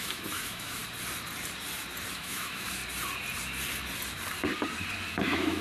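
Wooden rolling pin rolling wheat parotta dough thin on a smooth work surface: a soft, steady rubbing swish in even strokes. Near the end come a few sharp wooden knocks, the loudest as the pin is set down.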